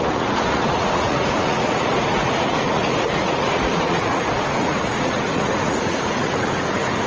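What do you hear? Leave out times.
Rushing water of a shallow rocky stream pouring over stones and small cascades, a steady, even rush.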